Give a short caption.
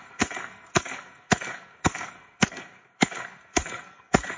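MKE AP5 9mm pistol, an MP5 clone, fired semi-automatically without a suppressor.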